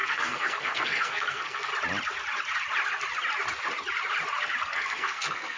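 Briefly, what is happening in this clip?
A large flock of 25-day-old broiler chickens calling together: a dense, steady chatter of many overlapping peeps and clucks.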